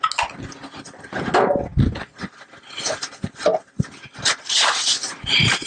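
Cleaning at a lab counter and sink: a spray bottle of cleaner hissing in a few short bursts among clicks and clatter of bottles and items being handled and set down.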